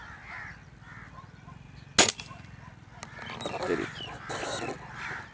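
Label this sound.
air rifle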